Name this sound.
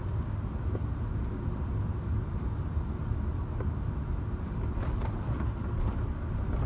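airliner cabin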